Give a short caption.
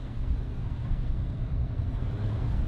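Wind buffeting the microphone: a loud, steady low rumble, with a faint steady hum beneath it.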